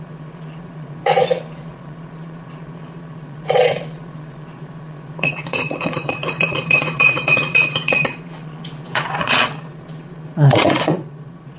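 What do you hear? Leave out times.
Kitchen clatter.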